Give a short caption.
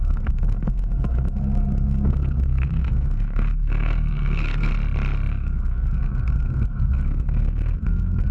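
Vehicle engine running with road noise, its low drone rising and falling in pitch as the speed changes.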